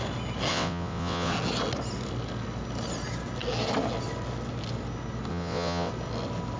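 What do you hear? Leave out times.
Radio-controlled scale rock crawler clambering over rocks.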